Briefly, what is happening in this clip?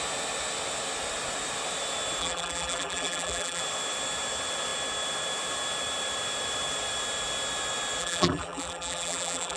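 A cordless electric power tool runs steadily with a high whine.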